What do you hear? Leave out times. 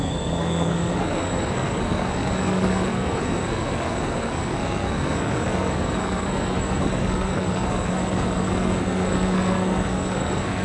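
Remote-control model aircraft's motor and propeller running steadily with a high whine and a rush of air, heard from a camera carried on board.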